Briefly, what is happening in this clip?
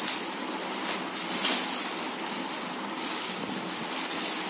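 Plastic courier mailer bag crinkling and rustling as it is pulled open and handled, with a few louder crackles, over a steady hiss.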